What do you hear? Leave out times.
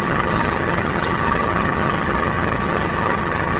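Truck engine idling steadily, a constant hum.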